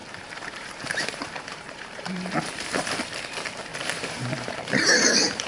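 Wild boar and their striped piglets feeding on scattered grain: steady crunching and snuffling at the ground, with a couple of soft low grunts and a short harsh call about four and a half seconds in.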